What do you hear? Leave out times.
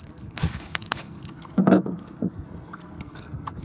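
Water lapping around a small paddle boat (bangka) lying still on the water, with a faint steady hum. A few knocks and splashes stand out.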